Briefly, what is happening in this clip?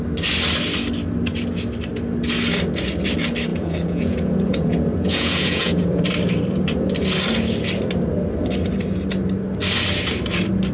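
Small magnetic balls clicking as they snap onto one another.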